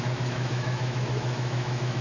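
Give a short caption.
A vehicle passes on a city street.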